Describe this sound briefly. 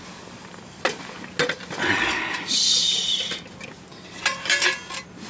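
Camp cookware and utensils being handled.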